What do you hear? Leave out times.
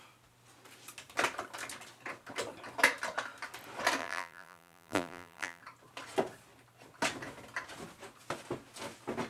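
Irregular clattering, knocking and rustling of small objects being handled on a wooden dresser top and in an open dresser drawer as someone searches through them.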